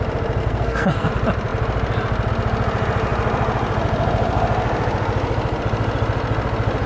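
Motorbike engine idling steadily with an even low pulse, with a brief sharp sound about a second in.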